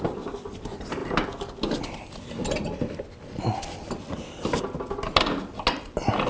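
Irregular metallic clinks and scrapes of a motorcycle's rear wheel hardware being worked loose by hand: the axle, spacers and brake caliper bracket knocking against each other, with a louder clatter near the end.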